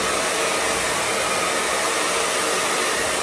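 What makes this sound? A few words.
hair dryer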